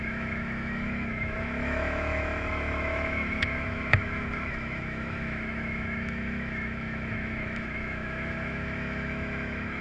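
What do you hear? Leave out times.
Off-road vehicle engine running at a mostly steady speed.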